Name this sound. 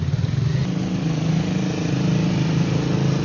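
motorcycle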